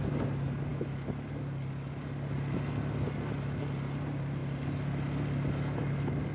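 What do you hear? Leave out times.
Quad bike (ATV) engine running steadily on the move, its note dropping and rising a few times with the throttle, under a constant rush of wind on the microphone.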